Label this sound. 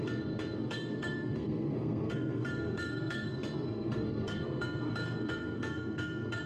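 hammer and anvil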